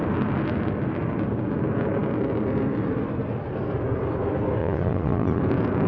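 Saab SK 35C Draken jet fighter's single turbojet engine in flight: a loud, steady, deep jet rumble with a slight dip in level about halfway through.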